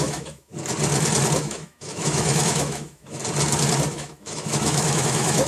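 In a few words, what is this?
sewing machine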